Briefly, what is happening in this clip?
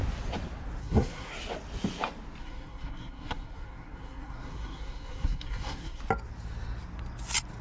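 Steel brick trowel working mortar and bricks: scrapes of the blade and scattered sharp taps and knocks as a brick is set, over a steady low rumble.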